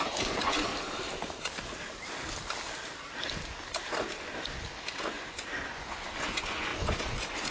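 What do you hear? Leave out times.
Off-road bike riding down a rough dirt trail.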